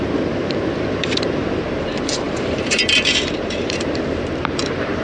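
Steady rush of river water, with a few scattered light clicks and a brief metallic rattle about two and a half seconds in.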